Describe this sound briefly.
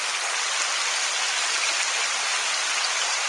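Creek water rushing over rocks at a set of rapids, a steady even rush.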